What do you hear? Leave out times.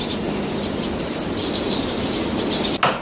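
Birds chirping over a steady low hum.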